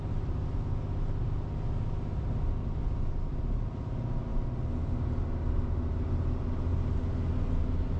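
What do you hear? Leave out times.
Heavy truck's diesel engine running steadily, heard from inside the cab, its pitch stepping to a new level a few times.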